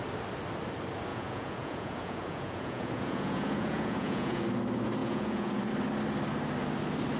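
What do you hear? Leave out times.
Steady rush of water and wind from boats running through the waterway.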